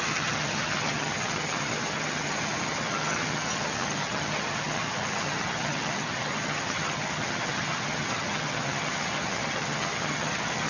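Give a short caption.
Steady rush of muddy floodwater flowing across flooded paddy terraces and spilling over the terrace walls, an even noise that does not let up.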